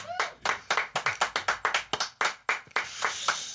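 A few people clapping by hand in a small room: separate, uneven claps rather than a dense roll, with a brief voice near the start.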